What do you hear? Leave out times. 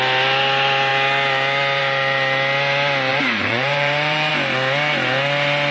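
Stihl MS 881 two-stroke chainsaw running near full throttle while cutting through mahogany. The engine pitch sags and recovers again and again as the chain bogs under load in the cut.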